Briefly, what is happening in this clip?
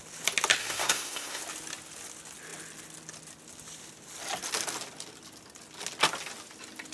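Chopping saplings and brush with a hand tool.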